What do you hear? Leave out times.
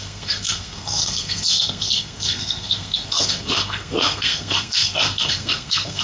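Close-up eating sounds of a person eating rice by hand: chewing, with many short wet clicks and smacks of the mouth throughout, and soft squishing of fingers mixing rice on a metal plate.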